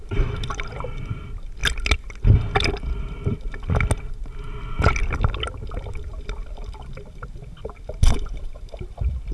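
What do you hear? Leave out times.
Underwater sound through a submerged camera's housing: water moving and bubbling, with frequent sharp clicks and knocks throughout.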